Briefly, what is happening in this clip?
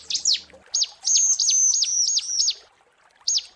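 Female ciblek (bar-winged prinia) calling.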